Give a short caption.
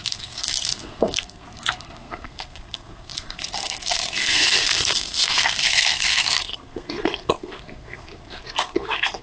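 Close-miked eating of spicy cold noodles with raw beef, crisp pear strips and dried seaweed: wet chewing full of small crunching clicks.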